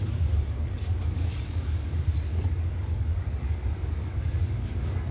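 Steady low rumble of background noise, with a few faint light ticks.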